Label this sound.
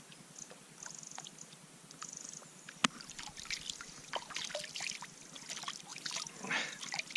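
water splashing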